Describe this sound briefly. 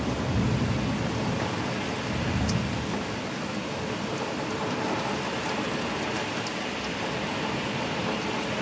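Heavy cloudburst rain heard from inside a house, a steady hiss of rain on the roof and window.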